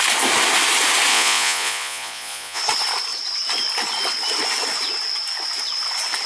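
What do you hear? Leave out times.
Water splashing and sloshing around a person swimming in a pool, in several loud bursts that start suddenly.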